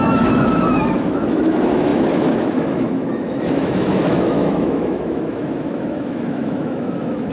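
Bolliger & Mabillard steel looping roller coaster train rushing past close by: a loud, continuous rumble of its wheels running on the steel track, with a thin high whine near the start, easing slowly as the train moves on.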